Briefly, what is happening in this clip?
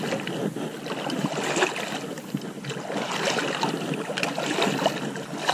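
Irregular splashing and rustling from someone wading through shallow, weedy pond water, with scattered small clicks.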